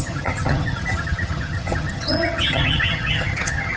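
Small birds chirping and twittering, with a quick run of twitters in the middle. Near the start come two sharp taps of a kitchen knife on a wooden cutting board as green onion is chopped.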